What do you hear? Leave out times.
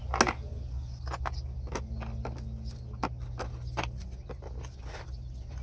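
Small brass petrol-lamp parts clicking and clinking against each other and a plastic tub as they are handled and set into brass cleaner.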